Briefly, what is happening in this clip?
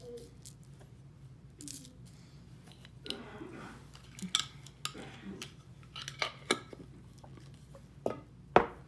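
Scattered clinks, taps and knocks of small jars, bottles and utensils handled on a stone countertop, with a few sharp knocks standing out.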